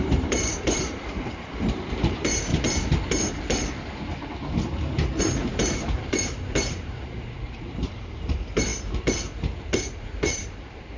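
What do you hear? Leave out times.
Greater Anglia Class 317 electric multiple unit running past at close range: a steady low rumble with its wheels clicking over rail joints in quick pairs, bogie after bogie.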